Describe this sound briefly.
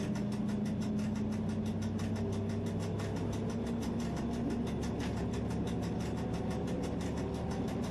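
Diesel railcar engine running steadily as the train travels, heard from the driver's cab, its engine note shifting up and down.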